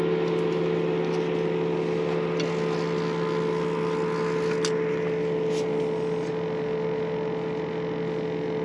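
Outboard motor idling with a steady, even hum, with a few faint clicks over it.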